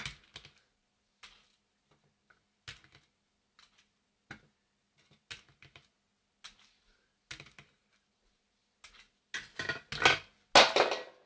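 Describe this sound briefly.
Finger roller skates clicking and clattering on miniature wooden pallets and a wire-mesh basket: scattered light knocks.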